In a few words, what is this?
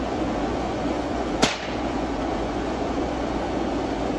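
blower fan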